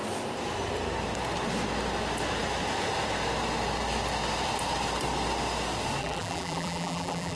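Otis Series 5 scenic elevator car travelling down, with a steady low hum and rushing noise of the ride. The hum comes in about a second in and fades near the end as the car slows.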